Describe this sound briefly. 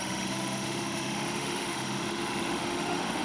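Off-road 4x4's engine running under load as it winches up a muddy slope, its pitch dipping and recovering several times.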